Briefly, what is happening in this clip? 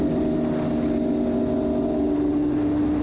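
Inline-four superbike engines of a BMW S1000RR and a Yamaha R1 running side by side in a high gear, under heavy wind rush.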